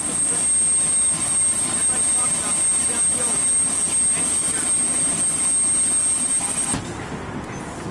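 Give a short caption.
Loud, steady outdoor crowd noise: many voices chattering over a dense hiss, with a steady high-pitched whine throughout.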